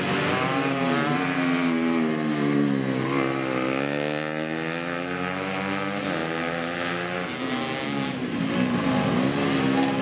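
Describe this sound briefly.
Two-stroke Yamaha F1ZR underbone race motorcycles revving hard as they race past, engine pitch repeatedly climbing and dropping with throttle and gear changes.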